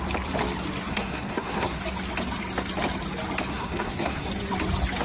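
Water from a garden fountain water feature falling and splashing into a pond, a steady trickle with many small splashes and drips. A low steady hum runs underneath.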